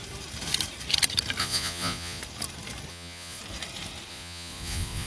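A metal camping cup picked up off wooden logs: a quick run of sharp clicks and light clinks lasting about two seconds.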